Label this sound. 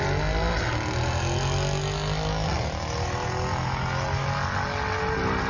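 car engine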